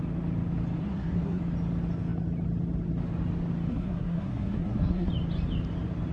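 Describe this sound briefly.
A railcar train approaching slowly, its engine giving a steady low drone.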